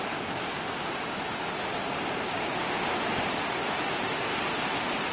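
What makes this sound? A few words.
ocean waves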